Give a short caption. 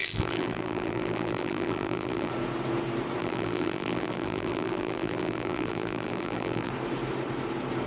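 Hand trigger spray bottle misting water onto the hair in quick squirts.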